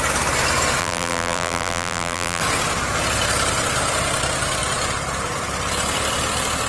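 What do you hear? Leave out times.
Diesel engines of a Sonalika DI-740 and a Mahindra 255 tractor running hard under load, pulling an overloaded trolley through deep mud.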